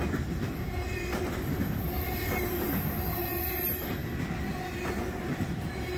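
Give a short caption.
Intermodal freight train's container and trailer cars rolling past close by, wheels squealing with high, steady tones.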